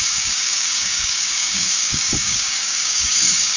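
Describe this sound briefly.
Hawthorn Leslie saddle-tank steam locomotive hauling coaches, steam hissing steadily.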